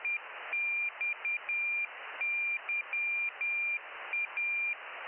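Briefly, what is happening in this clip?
Jugnu cubesat's Morse code (CW) telemetry beacon received on a radio: a single high tone keyed on and off in quick dots and dashes over a steady hiss of receiver noise.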